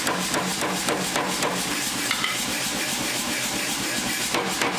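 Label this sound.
power hammer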